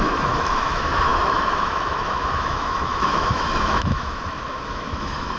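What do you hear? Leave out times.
Whitewater rapids rushing and splashing around a kayak, recorded close to the water, with wind and water buffeting the microphone in low thumps.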